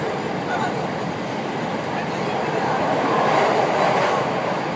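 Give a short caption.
Running noise of a 521 series electric multiple unit heard from inside the passenger car.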